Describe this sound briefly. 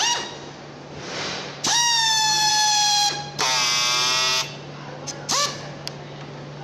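Pneumatic PET strapping tool running in air-motor bursts: three short whines.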